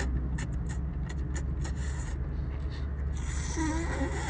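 Close-up wet eating sounds of a person slurping a cooked octopus tentacle into the mouth and chewing it: a run of short, wet smacking clicks over the first two seconds, then a longer slurp near the end.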